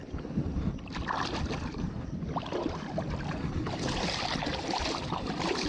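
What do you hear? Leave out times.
Water sloshing and splashing in shallow flooded water, rising and falling in irregular swells, with no engine heard.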